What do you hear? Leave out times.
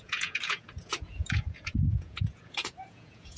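A spoon clinking against a small bowl in quick, irregular taps, with a few low muffled thumps now and then.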